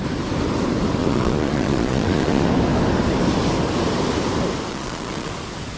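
Ocean surf washing onto a beach: a wave builds about half a second in, rushes for a few seconds, then eases off.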